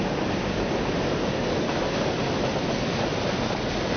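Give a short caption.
Mixed freight train rolling past on the track.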